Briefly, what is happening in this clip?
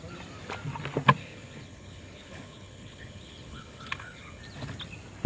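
Water and small fish tipped from a plastic bucket into shallow, weedy field water: faint scattered splashes and trickles.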